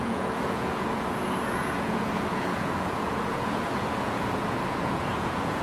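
Steady background noise: an even low hum and hiss with no distinct events.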